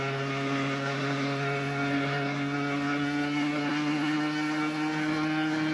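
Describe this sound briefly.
A vehicle engine drones at road speed over a steady rushing noise.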